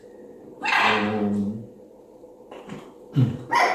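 A loud bark-like animal call about a second in, lasting about a second, followed by two shorter, quieter calls near the end.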